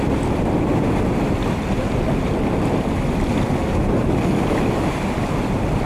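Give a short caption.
Sailboat under way: wind buffeting the microphone over the steady rush and splash of water along the hull.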